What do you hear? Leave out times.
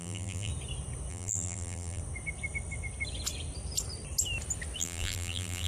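Outdoor garden ambience.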